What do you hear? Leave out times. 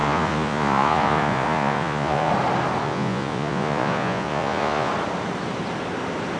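Federal Signal 2001-130 electromechanical warning siren winding down.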